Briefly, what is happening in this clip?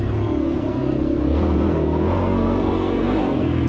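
2019 Yamaha XT250's air-cooled single-cylinder four-stroke engine running on a dirt trail ride, its note rising and falling with the throttle.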